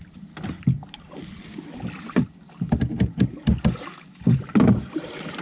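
Irregular knocks and clatter in a small boat, with splashing of water about halfway through, as a longline is hauled in with a fish on it.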